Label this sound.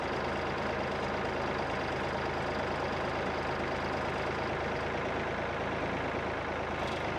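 backhoe engine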